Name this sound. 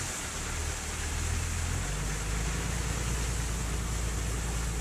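reversing alarm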